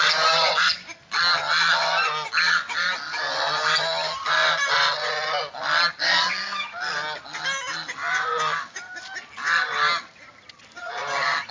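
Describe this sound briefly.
A flock of domestic geese honking, with many overlapping calls.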